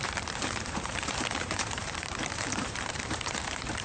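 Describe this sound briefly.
Steady rain pattering.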